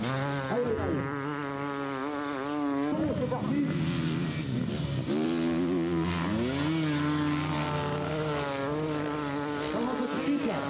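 Dirt bike engine revving hard on a steep hill climb, the pitch wavering up and down constantly as the throttle is worked, with a sharp climb in revs about six and a half seconds in.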